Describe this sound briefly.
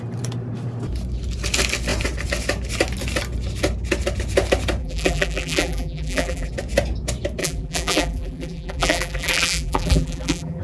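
Hard cheese being grated by hand on a metal grater over a plate.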